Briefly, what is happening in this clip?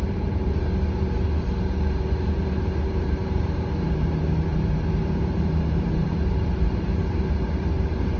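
Airliner cabin noise while taxiing.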